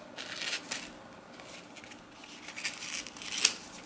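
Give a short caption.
Leatherman Raptor rescue shears cutting through a faux-leather sample: a run of irregular, fairly quiet snips.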